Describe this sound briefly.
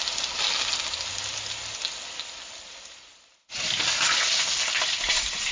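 Sliced onions sizzling and crackling as they fry in hot oil in a metal wok.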